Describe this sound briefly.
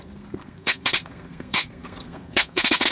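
Short, loud hissing blasts from a compressed-air blow gun forced between a plastic measuring jug and the cured resin casting around it, to break the jug free.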